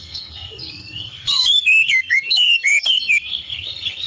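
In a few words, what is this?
magpie-robin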